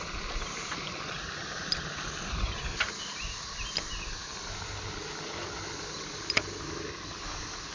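Steady outdoor insect hiss, with a few sharp clicks scattered through it.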